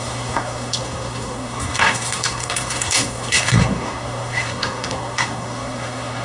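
Small hard objects clicking and clattering, as tools and parts are handled on a workbench, with the busiest run and a dull thump about one and a half to three and a half seconds in. A faint steady hum sits underneath.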